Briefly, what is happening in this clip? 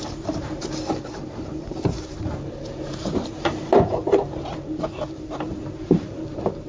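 Gloved hands handling a plastic coolant tank and its rubber hoses while working the hoses off: light rubbing with scattered small plastic clicks and knocks.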